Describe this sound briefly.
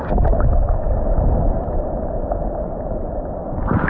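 Mountain creek water running.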